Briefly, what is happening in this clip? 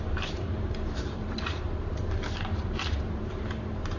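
Paper banknotes rustling and crinkling as a hand spreads and fingers a pile of euro notes on a table, in short irregular rustles, over a steady low hum.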